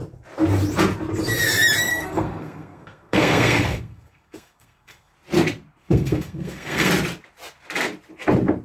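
A garage door is opened with a squeaking, rattling run lasting about two seconds. After it comes a string of scrapes and knocks as a large OSB sheet is slid, tipped and dropped flat onto the concrete floor, with the loudest knocks about three and a half, five and a half and eight and a half seconds in.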